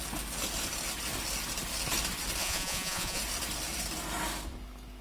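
Steady rushing noise of a road bicycle being ridden: wind and tyre hiss with some mechanical drivetrain noise. It drops away late on, leaving a low steady hum and two sharp clicks.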